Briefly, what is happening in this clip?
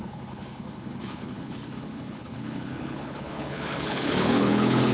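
ATV engine idling.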